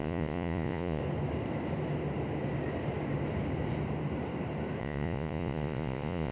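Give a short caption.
JR 221 series electric train running at reduced speed under a typhoon slow order, heard from inside the carriage: a steady rumble of wheels on rails that slowly grows louder, with faint short squeals now and then.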